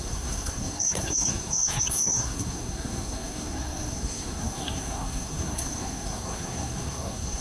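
A run of five short, high-pitched insect chirps in quick succession about half a second in, over a quiet outdoor background.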